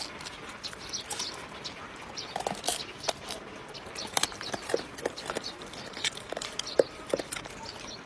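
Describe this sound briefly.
A dog chewing and crunching food, in irregular short crunches and clicks.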